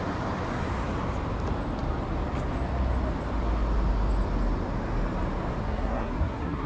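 Street traffic: a steady rumble of passing vehicles, swelling a little about halfway through.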